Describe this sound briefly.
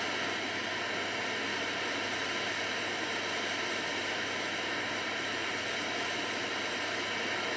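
Steady hiss of a soldering flame heating a gold sheet with filigree wire.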